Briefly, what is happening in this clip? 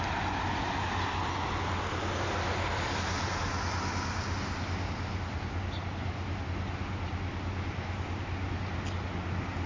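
A steady low engine rumble with a hum under outdoor background noise.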